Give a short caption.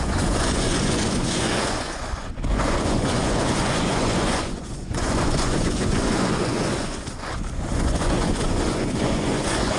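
Skis scraping and carving over hard, crunchy snow, mixed with wind rushing on the microphone.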